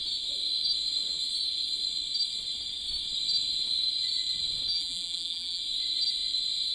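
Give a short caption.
Steady, high-pitched chorus of night insects such as crickets, trilling without a break.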